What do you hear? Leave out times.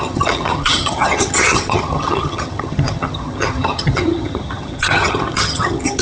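Close mouth sounds of a person chewing soft fufu and soup with his mouth closed: scattered wet smacks and clicks.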